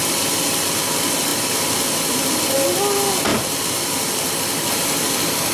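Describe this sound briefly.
Sawmill bandsaw machinery running steadily with a hiss.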